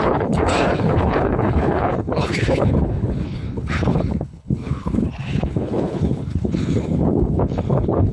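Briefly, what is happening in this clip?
Sheep bleating, over wind rumbling on the microphone.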